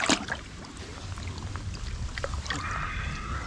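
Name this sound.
water splash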